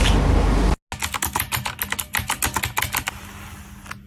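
Rapid, irregular light tapping or clicking, about ten sharp clicks a second, starting about a second in and stopping a little past three seconds.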